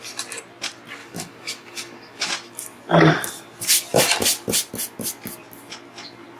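Planner pages and sticker sheets handled on a desk: a run of short rustles and crisp ticks, busiest in the second half, as stickers are peeled and pressed down.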